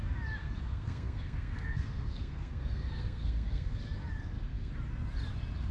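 Small birds chirping in short, scattered calls over a steady low rumble, with one sharp click about half a second in.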